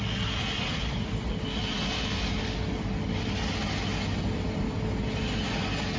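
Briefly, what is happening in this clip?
Outdoor ambience: a steady low rumble, as of wind on the microphone or distant traffic.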